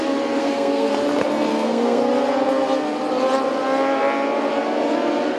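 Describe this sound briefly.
Several racing sportbike engines at high revs, overlapping, their pitch repeatedly climbing and dropping as the bikes accelerate and shift.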